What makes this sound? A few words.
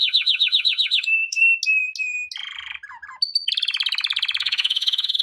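canary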